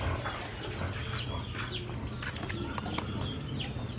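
Birds calling: many short, high chirps that fall in pitch, repeating throughout, over a steady low hum.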